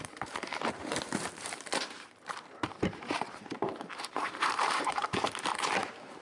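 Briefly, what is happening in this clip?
A cardboard trading-card hobby box being handled and opened and its wrapped packs pulled out: irregular rustling and crinkling of cardboard and pack wrappers, with many small clicks and scrapes.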